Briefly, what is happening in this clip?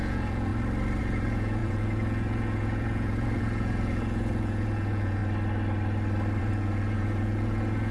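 Can-Am Outlander 570 ATV's V-twin engine running steadily at trail speed, its pitch wavering a little with the throttle.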